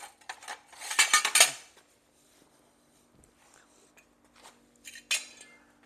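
Metal clattering and clinking as hard metal pieces, such as tools or steel plate, are handled and knocked together. A quick cluster of loud clanks comes about half a second in, then a single sharp clink with a short ring near the end, over a faint steady hum.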